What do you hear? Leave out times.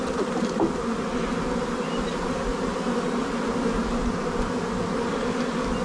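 Honeybees from an opened package buzzing steadily in a low drone.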